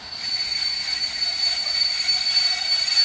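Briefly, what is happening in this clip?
PKP Intercity passenger coaches squealing high and steadily from their wheels and brakes as the train slows to a halt at a platform, with a lower tone sinking slightly underneath.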